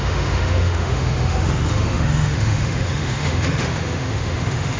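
Street traffic, including a motor scooter passing close by, gives a steady low rumble with a hiss over it that swells slightly in the middle.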